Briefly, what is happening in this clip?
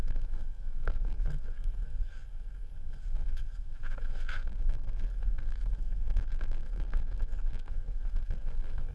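Wind buffeting the camera microphone: a loud, low rumble that surges and eases.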